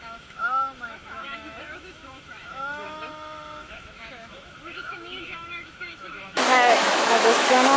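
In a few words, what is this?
rapids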